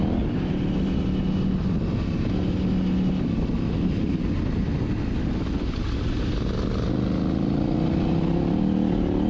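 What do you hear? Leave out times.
KTM 790 Adventure R's parallel-twin engine heard from the rider's seat, revving up and down with the throttle several times and holding steady between the bursts, over constant wind and tyre noise.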